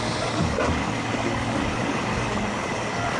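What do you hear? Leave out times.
A small stream splashing steadily over rocks: a continuous, even rush of water.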